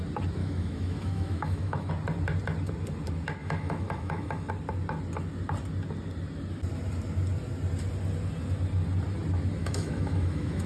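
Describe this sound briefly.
A knife chopping grilled arrachera (skirt steak) on a steel taco griddle.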